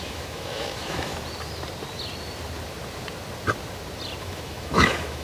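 A stressed two-year-old colt lying down with one foot tied up, breathing, with one short loud snort about four and a half seconds in.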